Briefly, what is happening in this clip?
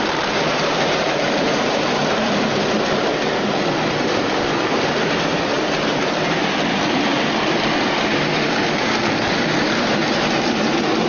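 Märklin model trains running on the layout's metal track: a steady mechanical whir and clatter of small motors and wheels, slowly growing louder and softer.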